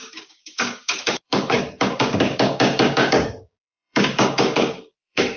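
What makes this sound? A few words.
knocking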